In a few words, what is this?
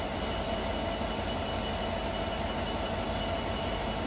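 diesel locomotive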